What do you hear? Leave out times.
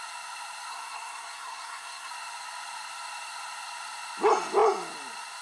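A dog barking, five short barks in all.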